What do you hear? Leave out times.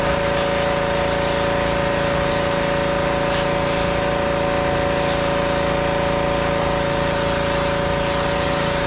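Pressure washer's motor and pump running steadily at an even pitch, with the hiss of the water spraying from the wand.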